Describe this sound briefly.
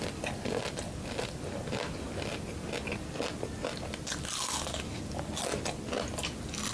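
Close-up crunching and chewing of crispy deep-fried chicharon bulaklak (pork mesentery), with many sharp crackles and a few louder crunching bites.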